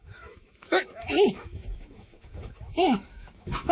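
German Wirehaired Pointer giving short barks and yelps, about five of them, each rising then falling in pitch, while tugging at a person's trousers in play.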